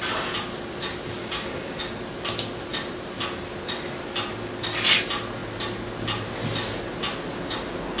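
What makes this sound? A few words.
clock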